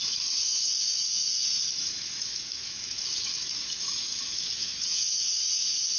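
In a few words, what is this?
scuba bubbles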